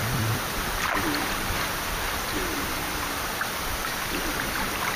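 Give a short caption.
Light water splashing and steady wind noise as a hooked carp thrashes at the surface by a landing net.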